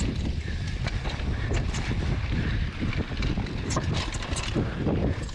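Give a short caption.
Downhill mountain bike riding fast over a rough dirt trail: wind buffeting the microphone and tyres rumbling over dirt and rocks, with frequent sharp knocks and rattles from the bike.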